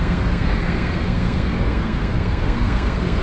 Walking across the different streets, Footsteps, Traffic Sound, Motorcycle Sound, Pedestrians, Construction site sounds, Binaural recordings, Zoom H4n+ Soundman OKM II